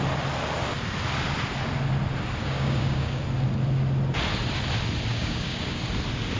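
Wind buffeting the microphone and sea water washing around a boat, with a steady low hum beneath.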